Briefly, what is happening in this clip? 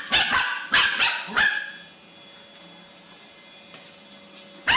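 Lhasa Apso puppy barking.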